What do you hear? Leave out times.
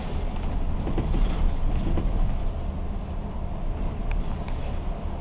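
Inside a moving city bus: the diesel engine runs steadily under way.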